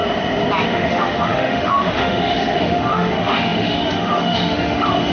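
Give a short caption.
Taipei MRT Bannan line train running between stations, heard from inside the car: a steady rumble of the moving train with a faint steady whine over it.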